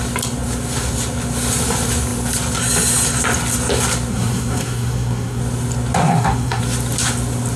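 Scattered light knocks and clatter of a low table and plastic takeout food containers being handled and cleared away, a few separate clunks spread out over a steady low room hum.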